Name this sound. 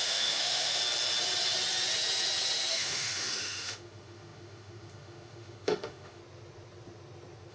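cordless drill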